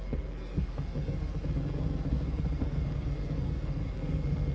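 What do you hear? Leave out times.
Low, uneven rumble of a whale-watching boat's engine, with wind buffeting the microphone and a faint steady high whine.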